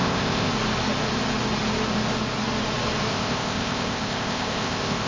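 Steady electrical hum and cooling-fan noise from a bank of Xantrex XW hybrid inverter/chargers running under load, charging the batteries while carrying the loads.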